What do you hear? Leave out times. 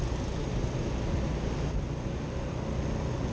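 Motorcycle engine running at low road speed among traffic, under a steady low rumble of wind on the microphone.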